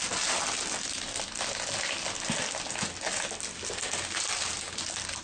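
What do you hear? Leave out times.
Clear plastic wrap on Pokémon card binders crinkling on and off as the wrapped binders are handled and shuffled.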